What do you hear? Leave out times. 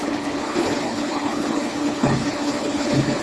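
Xiaomi Mi Robot Vacuum-Mop Essential robot vacuum running with a steady hum as it cleans.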